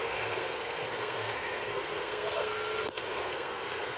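A single sharp pop of a fastball landing in the catcher's mitt for a strike, about three seconds in, over the steady murmur of a ballpark crowd.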